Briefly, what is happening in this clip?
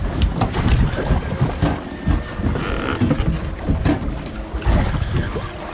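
Wind buffeting the microphone and water slapping against a small boat's hull, an uneven low rumble with scattered knocks.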